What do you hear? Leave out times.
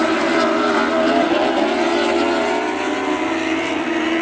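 A field of winged Lightning sprint cars running together around a dirt oval, several engines heard at once at a fairly even pitch.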